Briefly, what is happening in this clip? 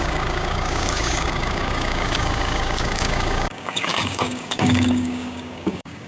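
A car's tyre slowly rolling over and crushing objects on asphalt, in a series of short takes.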